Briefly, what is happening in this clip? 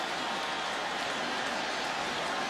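Stadium crowd noise after a touchdown: a steady wash of many voices cheering.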